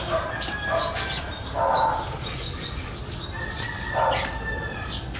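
Chickens clucking a few times in the background, with small birds chirping.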